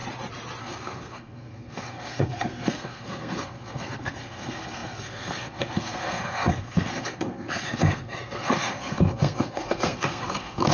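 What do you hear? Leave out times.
Cardboard shipping box being handled and opened by hand: cardboard rubbing and scraping, with many sharp knocks and taps against the desk.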